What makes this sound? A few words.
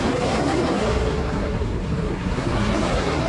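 waves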